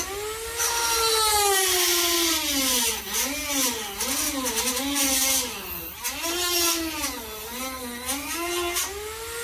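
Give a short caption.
A small high-speed power tool whining, its pitch continually dipping and rising as it works the bodywork.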